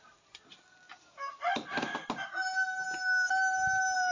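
A rooster crowing: a rough, rising opening about one and a half seconds in, then one long held note that cuts off just before the end.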